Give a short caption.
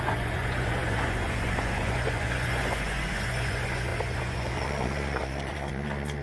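Toyota Land Cruiser 76 series engine running steadily at low revs as the truck crawls over a rocky track, with stones crackling under the tyres.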